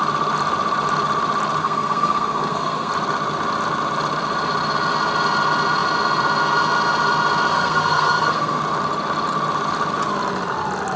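Lagun milling machine spindle running with a steady whine while a freshly resharpened number 7 drill bit drills into aluminum; the resharpened bit is cutting. Near the end the spindle is switched off and its whine falls in pitch as it winds down.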